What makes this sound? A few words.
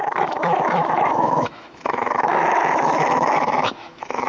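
dog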